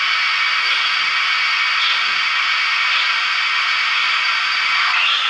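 Steam hiss from an HO-scale BR 44 model locomotive's DCC sound decoder as the model runs slowly, with faint chuffs about once a second.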